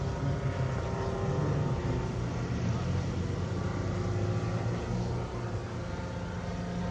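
Rotax 582 two-stroke engine and propeller of a Loehle 5151 Mustang ultralight replica droning steadily as it flies past, growing a little quieter about five and a half seconds in.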